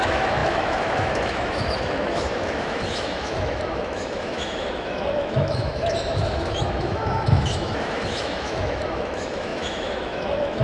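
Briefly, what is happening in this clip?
Basketball arena ambience: steady crowd chatter and indistinct voices echoing in the hall.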